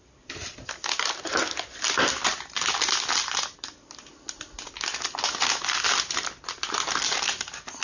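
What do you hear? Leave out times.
Packaging being handled and crinkled during the unboxing of a graphics card.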